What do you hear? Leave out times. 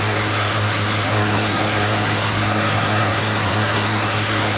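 Steady machine hum with a hiss over it, as from an electric motor or fan running without pause.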